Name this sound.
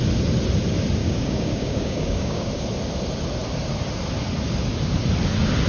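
ocean waves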